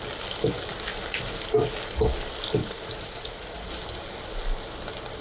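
Sliced onions and garlic frying gently in oil in a karahi with a faint sizzle, while a wooden spatula stirs them, knocking and scraping against the pan several times in the first three seconds.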